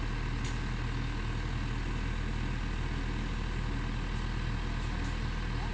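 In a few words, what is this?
excavator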